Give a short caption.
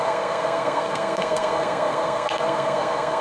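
Steady hum of a fan or air-conditioning unit, with a few light clicks as a flathead screwdriver pries at the seam of a plastic USB flash drive casing.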